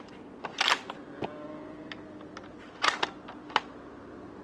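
A run of sharp clicks and snaps, about seven in all, some coming in quick little clusters, over a quiet woodland background.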